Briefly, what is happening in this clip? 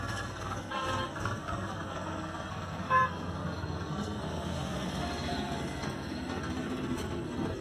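A motor vehicle's engine running.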